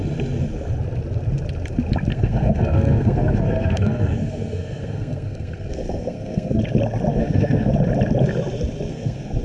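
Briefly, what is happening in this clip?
Scuba diver's exhaled bubbles from the regulator, heard underwater.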